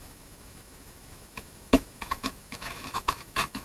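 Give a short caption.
A metal teaspoon stirring a powder into a little water in a thin plastic cup, with scattered soft clicks and scrapes.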